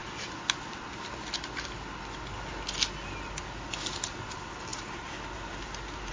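Small sharp plastic clicks and ticks from handling a Sony camera and pinching the snap-on lens cap off its kit lens, scattered and irregular, with the loudest cluster about three seconds in.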